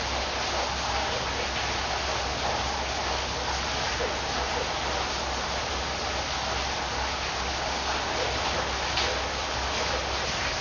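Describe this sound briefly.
Waterfall: a steady rush of falling, splashing water, with a low rumble underneath.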